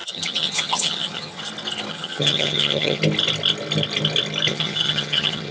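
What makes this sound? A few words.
water tap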